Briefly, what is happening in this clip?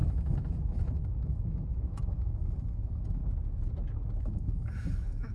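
Road noise heard inside a vehicle's cabin while driving slowly on a dirt and gravel lane: a steady low rumble from the engine and tyres, with a few sharp ticks.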